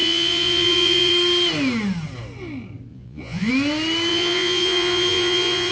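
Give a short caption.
The small can-type DC motor of an HL-107 handheld vacuum, run straight from an 8.4-volt lithium pack by touching a lead to its terminal.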